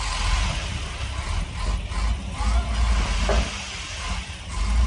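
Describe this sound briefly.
Heavy earthmoving machines' diesel engines running with a deep, steady rumble.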